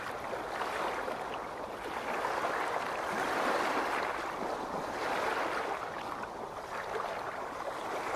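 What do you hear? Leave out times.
Small sea waves washing up a sandy beach and drawing back.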